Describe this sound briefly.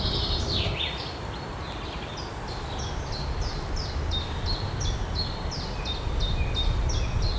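Wild birds singing: many short, quick chirps and trills repeating throughout, over a steady low rumble of outdoor ambience.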